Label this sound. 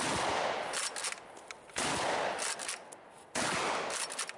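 shotgun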